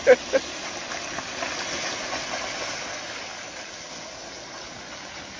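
A red van driving away along a muddy, waterlogged track, its engine and tyres making a steady noise that slowly fades as it goes. A few short, loud pitched sounds come right at the start.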